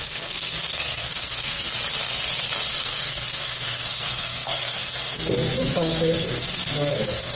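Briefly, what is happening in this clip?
Frozen green peas just added to hot oil with sautéed onions and carrots, sizzling steadily in a nonstick pan while a wooden spatula stirs them.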